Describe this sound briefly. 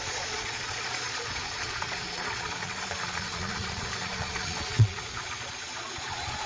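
Water gushing steadily from a PVC pipe outlet into a plastic storage tank and splashing onto the water surface.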